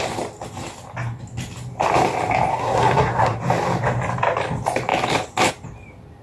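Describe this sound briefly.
Hands sifting through loose cardboard jigsaw pieces, a dry rattling and clicking in two long stretches.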